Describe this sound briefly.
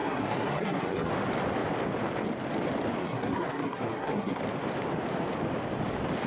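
Wind buffeting the microphone over the steady running of a Lockheed Martin C-130J Hercules turboprop as it taxis on two of its four engines.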